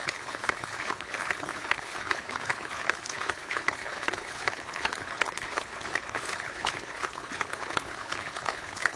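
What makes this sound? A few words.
crowd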